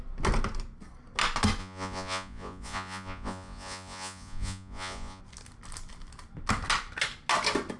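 Trading card boxes and foil card packs being handled and opened: irregular crinkling, rustling and tearing, with louder bursts near the start and again near the end.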